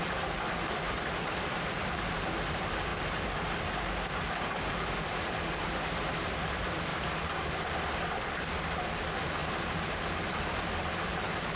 Solesmeser Str., Bad Berka, Germany - Rain in the Neighborhood 2- Binaural
Binaural recording with Soundman OKM and Zoom F4 Field Recorder. Best experienced with headphones.
Occasional vehicular engine in sound.